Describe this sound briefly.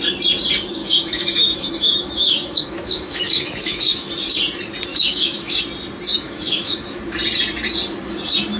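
A flock of house sparrows chirping from a video played through computer speakers: dense, rapid, overlapping chirps that go on without a break, over a steady low hum.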